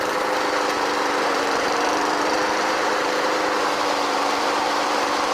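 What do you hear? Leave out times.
Craftsman M250 front-wheel-drive self-propelled push mower being started: a few short clicks.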